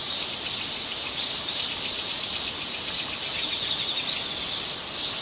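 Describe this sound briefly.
Steady outdoor chorus of insects such as crickets, a dense high-pitched trilling made of fast pulses. Scattered short high chirps sound over it now and then.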